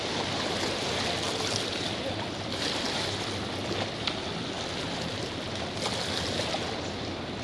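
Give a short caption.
Rhine Falls waterfall rushing steadily as a dense, even roar of falling and churning water that swells and eases a little from moment to moment.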